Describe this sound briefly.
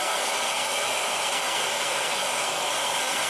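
Conair Pro Style 1250-watt mini hair dryer blowing steadily, drying a dab of paint on a test card.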